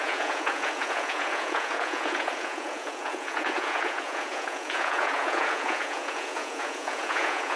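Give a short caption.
Bicycle tyres rolling over a rough unpaved path, with a steady rumble and many small rattles and clicks from the bike, echoing inside a tunnel.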